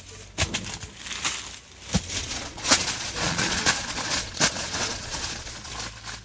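Newspaper rustling and crinkling as a papaya is wrapped in it by hand, with several sharp crackles as the sheets are folded and crumpled around the fruit.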